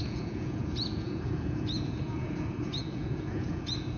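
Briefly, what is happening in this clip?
A bird calling.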